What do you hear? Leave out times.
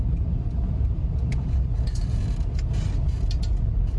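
Steady low rumble of a vehicle driving, heard from inside the cabin: engine and road noise.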